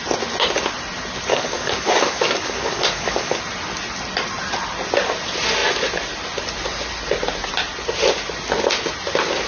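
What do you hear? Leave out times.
Hands handling 3D-printed PLA plastic crossbow parts while stringing the bow.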